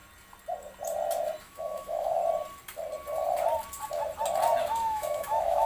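Spotted dove cooing: a run of about six coo notes, each around half a second long, the later ones ending in short rising upturns.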